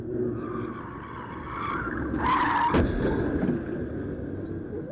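Car tyres skidding with a building screech, then a sharp crash about three seconds in as a car hits the front of a bus, over a low traffic rumble.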